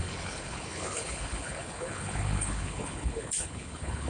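Street background noise: a low rumble that grows louder about halfway through, with faint indistinct voices and one sharp click near the end.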